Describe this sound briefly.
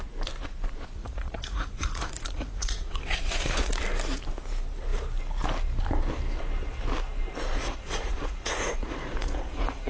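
Close-miked biting and chewing of a crunchy, pineapple-shaped treat: a dense, irregular run of crisp crunches all the way through.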